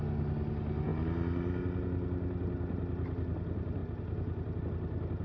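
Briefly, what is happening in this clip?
Engine idling steadily.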